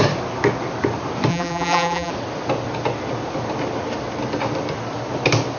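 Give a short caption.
Scattered small clicks and taps of a screwdriver and plastic parts at the print-head carriage of a Brother inkjet printer being taken apart.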